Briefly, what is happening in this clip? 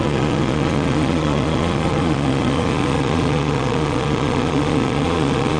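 Kubota B2601 compact tractor's three-cylinder diesel engine running steadily, heard from the operator's seat.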